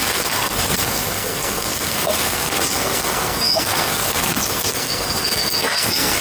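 A heavy canvas ground mat rustling and flapping as it is handled and folded, with scattered scrapes and footsteps on dirt. A thin bird whistle sounds a few times in the second half over a steady hiss of a flowing river.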